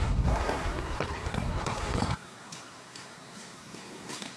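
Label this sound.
inline skates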